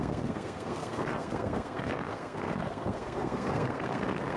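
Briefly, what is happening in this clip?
Kawasaki KLR motorcycle riding along at speed, its engine running under heavy wind buffeting on the microphone, which comes in gusts throughout.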